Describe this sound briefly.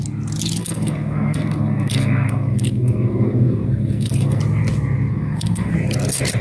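Clinks and scrapes of a stack of twelve-sided cupronickel Australian 50-cent coins being handled.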